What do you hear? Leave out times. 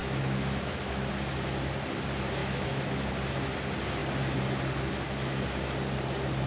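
Small aluminium boat's motor running steadily at cruising speed, a constant low drone under the hiss of wind and water rushing past.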